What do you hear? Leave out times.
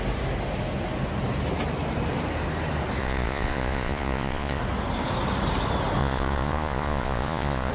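Steady low rumble of road traffic, unbroken and even throughout.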